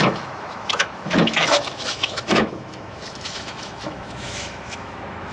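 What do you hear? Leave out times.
Greenworks electric chainsaw running briefly.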